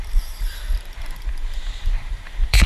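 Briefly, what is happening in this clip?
Low rumble and rustling of handling noise on the camera's microphone.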